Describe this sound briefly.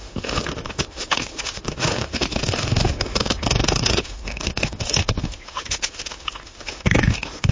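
A hammer driving a steel chisel to chip old mortar out of a hole in brickwork.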